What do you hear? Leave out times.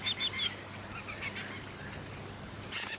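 Black-backed fairywrens (Malurus splendens melanotus) calling at a nest with nestlings: very high, sharp chips and fast trills of repeated notes, several trills sliding down in pitch, coming in bursts.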